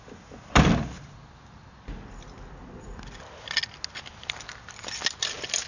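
A car door slams shut once, about half a second in. A few seconds later a bunch of keys jingles in quick clinks as it is pushed into a jeans pocket.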